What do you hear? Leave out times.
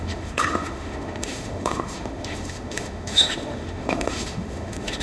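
Pickleball rally: hard paddles striking the plastic ball, with the ball bouncing on the court, heard as about eight sharp pocks at uneven spacing.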